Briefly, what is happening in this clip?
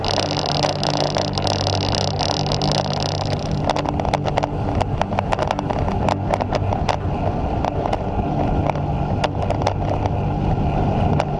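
Wind rushing over a bike-mounted camera's microphone while riding a road bike at speed, with steady tyre hum on tarmac and frequent rattling clicks from the road surface.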